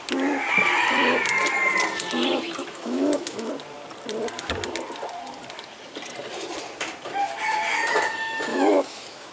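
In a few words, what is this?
rooster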